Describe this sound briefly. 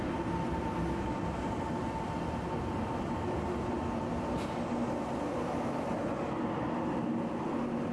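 A Taiwan Railways commuter electric multiple unit pulls into the platform and slows, its wheels and running gear giving a loud, steady rumble.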